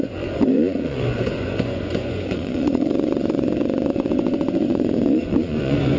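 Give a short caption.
Single-cylinder two-stroke engine of a 2012 KTM 250 XC-W enduro motorcycle being ridden, heard from on the bike. It revs up and down repeatedly as the throttle opens and closes.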